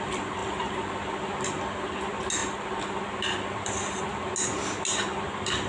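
Wooden chopsticks clicking against a ceramic bowl while noodles are eaten: about five light clicks in the second half, over a steady low hum.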